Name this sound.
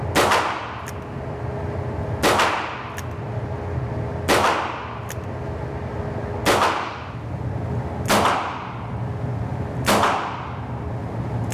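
revolver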